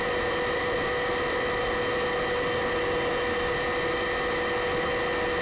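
Helicopter engine and rotor noise heard from on board: a loud, unchanging drone with several steady whining tones over a rushing hiss.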